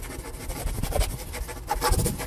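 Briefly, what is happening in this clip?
Felt-tip marker writing on a whiteboard.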